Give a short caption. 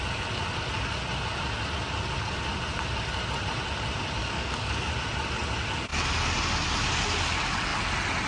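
Vehicle engines and road traffic under a steady hiss, the mix changing abruptly a few times.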